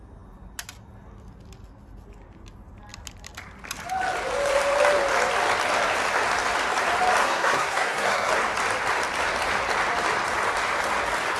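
Applause with a few faint cheering voices, starting suddenly about three and a half seconds in after a quiet stretch with a few light clicks.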